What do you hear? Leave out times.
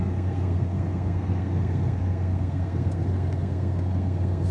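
Steady drone of an airliner's turbofan engines and rushing air, heard inside the cabin during the climb after takeoff, with a strong low hum underneath.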